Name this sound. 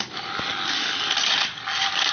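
toy train motor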